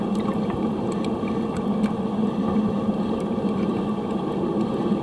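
Underwater ambience on a coral reef picked up by a camera sealed in an underwater housing: a steady noise with a constant low hum and a few faint scattered clicks.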